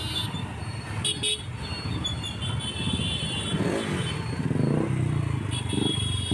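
Motorcycle and car engines running in a slow, jammed road traffic crowd, with vehicle horns honking three times: about a second in, around two and a half seconds in, and around five and a half seconds in.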